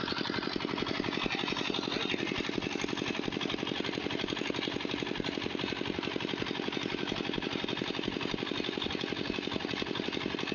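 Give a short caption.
Engine-driven rice thresher running steadily, its spiked wire-loop drum beating the grain off bundles of rice stalks.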